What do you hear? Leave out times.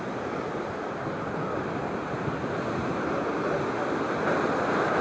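Pacific surf breaking and washing up on a sand-and-pebble beach.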